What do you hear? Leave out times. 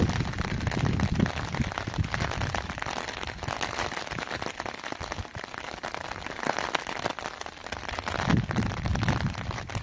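Steady rain falling and pattering on the ground and nearby surfaces.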